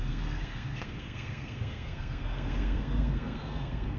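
Street traffic: a steady low rumble of passing car engines that swells a little past the middle, with a couple of faint clicks early on.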